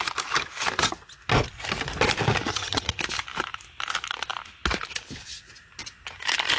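Clear plastic blister pack of a diecast car being pried and torn off its cardboard card: irregular crackling and crinkling of the plastic, with a couple of sharper snaps.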